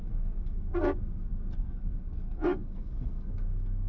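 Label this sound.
windshield wiper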